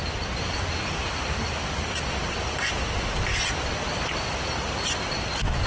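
Forest ambience: a steady high insect whine with a few short, sharp animal calls, then near the end a loud low rumble of wind buffeting the microphone.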